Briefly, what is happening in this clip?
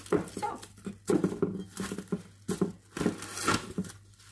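Plastic cling film being pulled off its roll, stretched over a bowl and torn off against the box's cutter edge: a string of irregular crinkles, crackles and short rips.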